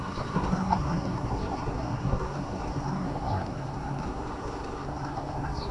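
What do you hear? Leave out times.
Steady outdoor noise of wind rumbling on the camera's microphone and small waves washing against the rocks.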